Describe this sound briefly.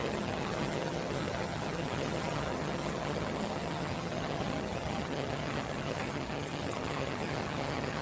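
Small surf waves breaking and washing up on a sandy beach: a steady, even rushing.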